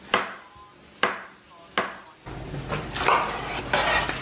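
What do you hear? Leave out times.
Kitchen knife slicing zucchini on a cutting board.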